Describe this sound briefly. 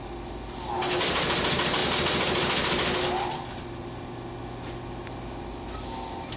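Singer 7-57 heavy-duty industrial sewing machine.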